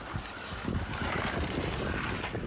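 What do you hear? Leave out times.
Losi Baja Rey 1:10 scale 4WD RC truck driving on gravel and grass: its brushless electric motor whines as it speeds up and slows, with the tyres crunching over loose gravel.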